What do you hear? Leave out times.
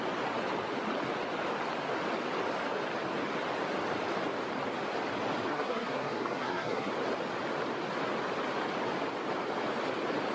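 Shallow, fast-flowing river rushing steadily.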